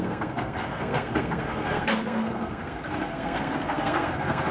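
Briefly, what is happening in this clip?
Heavy machinery running steadily, a boom-and-bucket machine dumping material into a steel hopper, with irregular sharp clanks and bangs over the steady noise.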